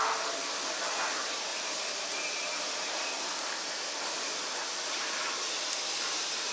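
Steady hiss of background noise, with a light click just at the start and another about five and a half seconds in as a steel rule and pencil are handled on a paper template.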